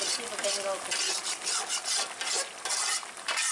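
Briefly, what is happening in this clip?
A slotted metal ladle stirs and scrapes through thick curry gravy in a large metal pot, in irregular strokes.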